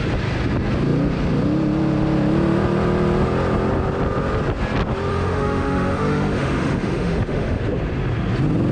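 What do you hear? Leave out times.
Off-road buggy's engine revving hard under load, its pitch climbing and dropping again and again as it accelerates and shifts along a rough dirt track.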